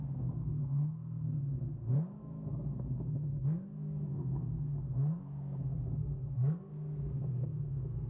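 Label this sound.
car exhaust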